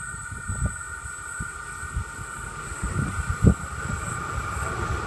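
Diesel locomotive approaching from a distance with a Waratah train set in tow, a low rumble building slowly as it nears. Several short low thumps stand out above it.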